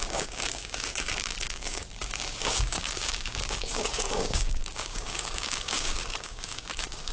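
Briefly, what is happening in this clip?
White plastic mailer bag crinkling and crumpling as hands pull and twist it to tear it open, with many irregular sharp crackles.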